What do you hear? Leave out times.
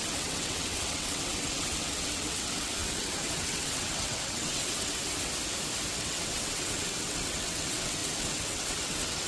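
Waterfall rushing.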